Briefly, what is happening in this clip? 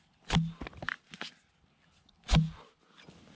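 Axe chopping into a log.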